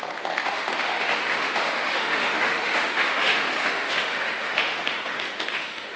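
Audience applauding. The clapping starts suddenly and fades away over the last second or two.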